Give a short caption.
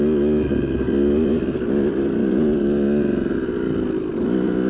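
KTM two-stroke dirt bike engine running under load on a dirt trail, its pitch rising and falling over and over as the throttle is worked.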